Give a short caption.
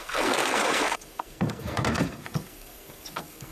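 Water sloshing and splashing in a shallow creek with a few knocks.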